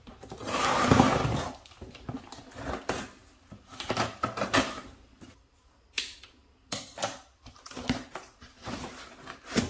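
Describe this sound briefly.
Cardboard shipping box being opened by hand: irregular scraping, tearing and knocking of cardboard flaps and tape.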